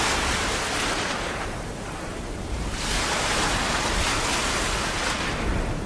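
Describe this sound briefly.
Ocean waves and wind.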